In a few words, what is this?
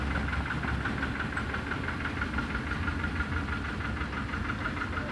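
diesel locomotive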